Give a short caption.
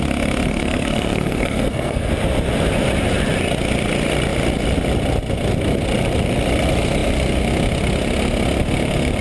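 Go-kart engine running at racing speed, heard close from the kart's onboard camera, loud and steady.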